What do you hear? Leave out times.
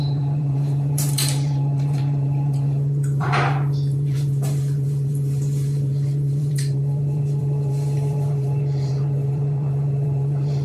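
A steady low electrical hum with fainter overtones.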